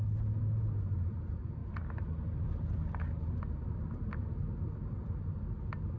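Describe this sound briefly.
Ford Courier's 1.5-litre, 100 HP engine and road noise heard from inside the cabin during a full-throttle 0–100 km/h run.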